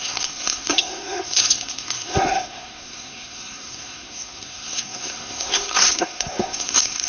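Leather work boots treading in thick, sticky mud: wet squelches and sucking smacks as the soles press in and pull free, with a few short squeaky tones. It goes quiet for a couple of seconds in the middle, and the loudest smack comes about six seconds in.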